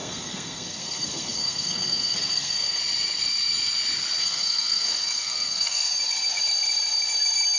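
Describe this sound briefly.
PKP class Ol49 steam locomotive drawing a passenger train into a station: a steady beat of exhaust chuffs.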